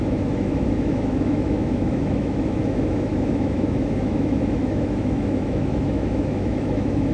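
Steady low hum and hiss of room background noise with no speech.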